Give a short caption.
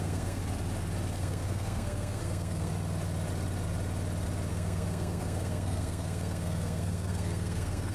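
Briggs & Stratton Intek V-twin engine of a Husqvarna R 214 TC riding mower running steadily with a constant low hum, not long after a cold start.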